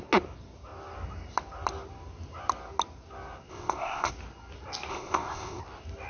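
A series of short, sharp clicks: four in quick succession, then mostly in pairs spaced a few tenths of a second apart. A warbling whistle starts near the end.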